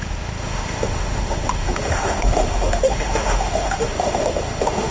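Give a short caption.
Underwater sound picked up through a camera's waterproof housing: a steady low rumble of moving water, with a few sharp knocks against the housing.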